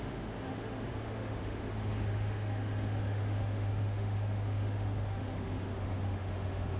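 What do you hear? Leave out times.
Pond aerators running: a steady low electric motor hum with a wash of splashing water.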